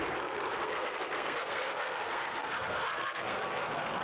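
Military fighter jet flying a display pass, its jet engines a loud, steady rush of noise.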